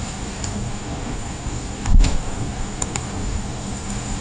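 A few faint clicks at a computer, one of them a quick double click, as the slides are advanced. About two seconds in there is one short, dull low thump, the loudest sound here.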